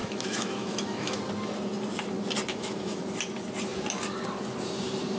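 Irregular small plastic clicks and light knocks as a plastic hose fitting is worked off the old dishwasher part and fitted onto the replacement, over a steady low hum.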